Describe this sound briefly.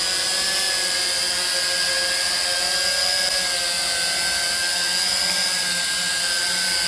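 Small quadcopter drone's propellers whining steadily in a hover, the pitch sagging as it comes down to land.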